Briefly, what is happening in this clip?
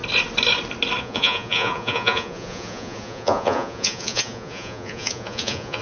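Steel locating pins and standoffs being picked up off a steel modular tooling plate: a scattered series of metallic clinks and taps, some ringing briefly.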